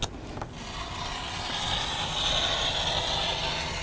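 Rotary cutter rolling along the edge of an acrylic ruler, slicing through fabric onto a cutting mat to trim it square: a steady scraping hiss that starts just under a second in, swells in the middle and eases off near the end, after a single short click.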